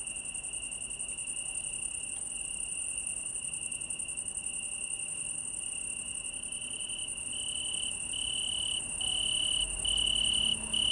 Italian tree cricket is present in most of Europe, especially in the countries around the Mediterranean. The northern boundary runs through northern France, Belgium, southern Germany, the Czech Republic and southern Poland. Adults can be encountered from July through October. These crickets are mainly nocturnal. The males rub their wings together to produce a subtle but constant. They sing from about five o'clock until three o'clock in the morning. After mating, the female lays her eggs in plant stems, especially in grape. In June the nymphs live in the tissue and leaves of the plant. A few days after the last molt the male begins to sing. The hum is coming from the highway bellow.
Praha, Česko, 6 January